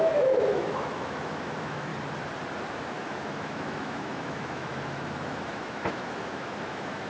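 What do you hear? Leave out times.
An owl hooting.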